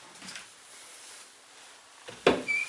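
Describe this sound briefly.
Wood-fired Rayburn range being fed.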